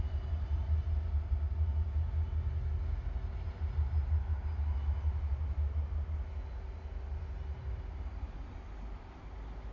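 Shunting locomotive running with a heavy low rumble that holds for about seven seconds, then fades away near the end.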